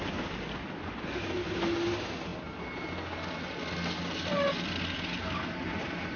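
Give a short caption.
Pickup truck with a front snow plow pulling away across a parking lot, its engine a low steady hum that fades as it goes, under a steady hiss.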